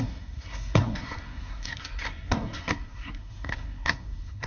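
A metal hand tool clicking and knocking irregularly on the battery terminal bolts as the cable connections are tightened.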